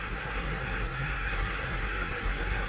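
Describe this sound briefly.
Peugeot Vivacity 50cc scooter engine running steadily on the move, with wind and road noise; the scooter is derestricted with a changed variator and rollers.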